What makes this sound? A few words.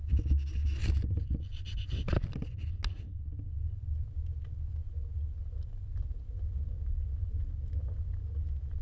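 bison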